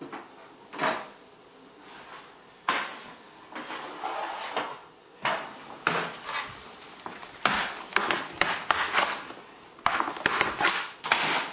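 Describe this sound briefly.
Hockey stick blade clacking and knocking against a hardwood floor during indoor stickhandling and shooting, in uneven flurries of sharp knocks with short lulls.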